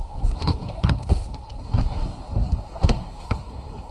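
BMX bikes riding on skatepark ramps: a steady low rumble of tyres on the ramp surface, broken by several sharp knocks and clacks from wheels and landings. One knock comes near the end as a rider clears the rail beside the microphone.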